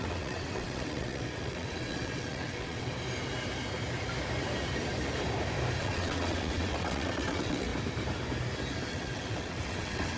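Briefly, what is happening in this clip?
Freight train cars rolling past on jointed track: a steady rumble with groups of wheel clicks.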